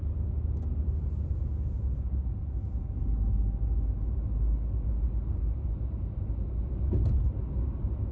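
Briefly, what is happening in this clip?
Steady low rumble of road and engine noise inside a moving car.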